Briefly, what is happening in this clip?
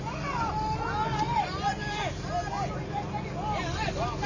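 Fishing boat's engine running steadily under a crew of men calling out again and again in short, rising-and-falling shouts.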